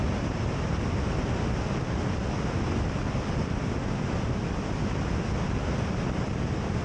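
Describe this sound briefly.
Loud, steady rush of airflow buffeting a camera mounted outside on the tail of a Piper Tomahawk light aircraft in flight.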